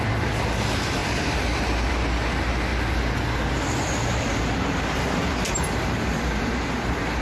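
Steady road traffic noise from passing cars, with one short click about three-quarters of the way through.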